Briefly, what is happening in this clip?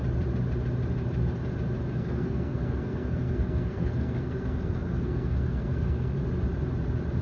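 Steady drone of a Bombardier Q400's Pratt & Whitney PW150A turboprop engines and six-bladed propellers at taxi power, heard inside the cabin. It is a loud, even hum with several fixed tones and no change in pitch.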